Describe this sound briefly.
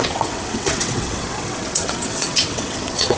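Chopsticks clicking and tapping against a plastic takeaway sushi tray and a small sauce dish during eating, with chewing: irregular short clicks and taps scattered throughout.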